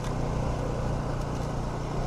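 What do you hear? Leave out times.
Bajaj Pulsar NS200's single-cylinder engine running at low speed under way, over a steady rush of riding noise.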